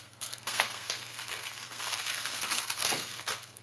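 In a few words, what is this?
crinkle toy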